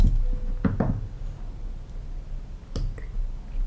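A few faint, short clicks of a computer mouse and keyboard over near silence, as audio is edited in a DAW.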